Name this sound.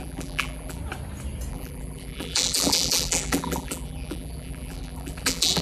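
monkey feeding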